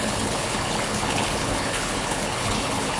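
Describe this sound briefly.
Engine coolant gushing in a steady stream from a disconnected lower radiator hose into the funnel of a drain tank.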